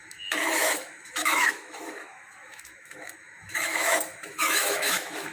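A steel ladle stirring thick cabbage and lentil kootu in a steel pan: four short strokes through the thick mixture, in two pairs about a second apart.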